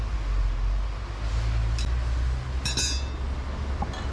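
Steady low hum of a workshop machine running, with a few metal clinks as a forged axe head is handled and set down on a steel bench; the loudest clink, about three seconds in, rings briefly.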